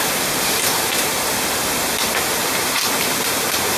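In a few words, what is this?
laptop parts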